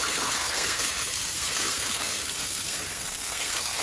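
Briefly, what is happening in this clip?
Garden hose spraying water onto raw meat in an upturned armadillo shell, rinsing it: a steady splattering hiss.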